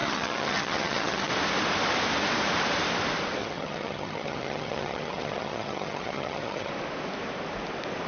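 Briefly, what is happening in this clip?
Rain and rushing floodwater: a steady wash of noise.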